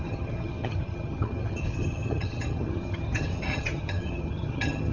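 Metal fork clinking against a bowl several times while eating, short light clinks with a brief ring, over a steady low hum.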